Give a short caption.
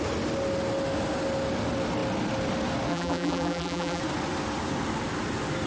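EP09 electric locomotive pulling away with its train.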